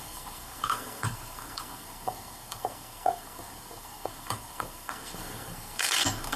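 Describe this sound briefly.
Small, scattered clicks and ticks of fly-tying tools and materials being handled at the vise.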